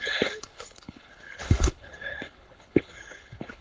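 Footsteps on a rocky stone path, with irregular knocks and clicks as the walker climbs. There is a soft hissy burst near the start and one louder, deep thump a little under two seconds in.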